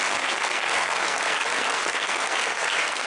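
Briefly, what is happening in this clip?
Applause from a theatre audience and the actors on stage: many hands clapping steadily throughout.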